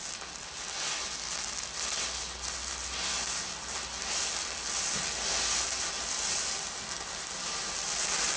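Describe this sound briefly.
Thermite burning in a heap on a steel padlock: a continuous fizzing, sizzling hiss.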